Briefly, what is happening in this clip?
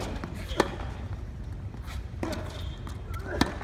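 Tennis balls struck by rackets and bouncing on a hard court during a rally.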